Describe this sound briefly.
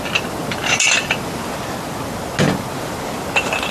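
Scattered clinks and knocks of dishes and utensils being handled.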